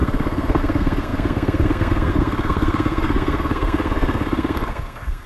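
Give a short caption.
Yamaha WR450F's single-cylinder four-stroke engine running at low revs as the bike rolls slowly.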